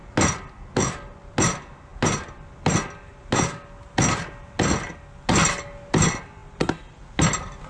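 Hammer blows on the metal of a riding lawn mower, about a dozen and a half strikes at an even pace of roughly one and a half a second. The middle blows carry a ringing metallic note, and the last blows near the end are weaker and less regular.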